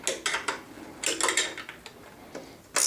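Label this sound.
battery hardware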